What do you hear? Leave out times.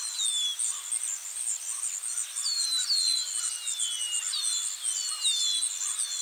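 Outdoor nature ambience: a steady, high insect trill, with short falling chirps repeating in quick clusters throughout.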